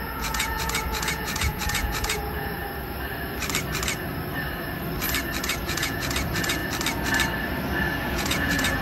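Amtrak electric train approaching, a low rumble that slowly grows louder, with a faint whine that falls in pitch as it slows, and light irregular clicking throughout.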